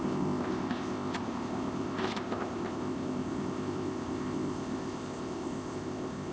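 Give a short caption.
JCB backhoe loader's diesel engine running steadily under hydraulic load as the backhoe arm digs, a constant hum, with a few sharp knocks scattered through it.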